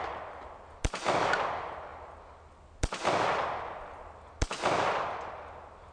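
Three shots from a Stallard Arms JS9 9mm pistol firing brass-cased full metal jacket rounds, about one and a half to two seconds apart. Each shot is followed by a long echo that fades away, and the pistol cycles each round without a malfunction.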